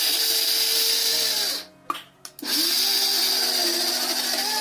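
Electric mixer grinder (mixie) grinding boiled jackfruit seeds into powder. The motor runs, is switched off just before two seconds in with a couple of short blips, then is switched back on about half a second later and runs again.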